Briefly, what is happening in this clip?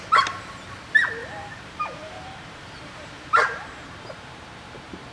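A dog barking.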